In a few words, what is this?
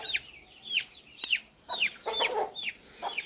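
chicken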